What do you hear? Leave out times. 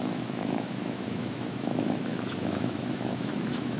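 Kitten purring faintly.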